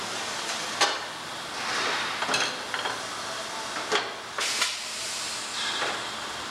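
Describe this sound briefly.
Rotary compression bending machine running with a steady hiss while a sheet-steel truck fender is bent around its die, with a series of sharp metal clanks and bangs.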